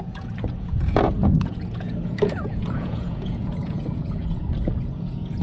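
Water trickling and splashing in a boat's livewell of live greenbacks, with scattered light knocks and clicks and a steady low rumble underneath.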